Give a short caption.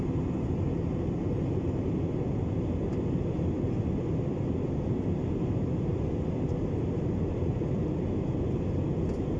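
Steady cabin noise of a jet airliner in flight, heard inside the cabin by the window over the wing: the turbofan engines and the rushing airflow make an even, unbroken noise that is heaviest in the low range.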